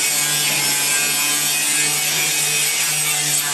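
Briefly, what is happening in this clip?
Electric angle grinder with an abrasive disc grinding the steel floor of a pickup truck bed, a steady high grinding noise with two brief dips.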